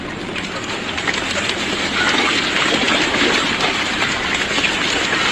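Hooves of a large flock of sheep trotting on a gravel track, a dense crackling patter that grows louder over the first two seconds or so.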